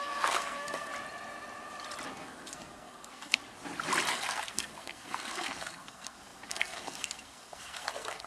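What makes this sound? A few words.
wading water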